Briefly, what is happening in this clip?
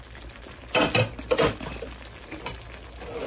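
Pork afritada simmering faintly in a pan.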